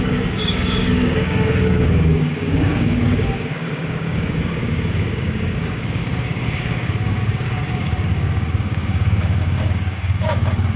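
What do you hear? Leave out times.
Street traffic.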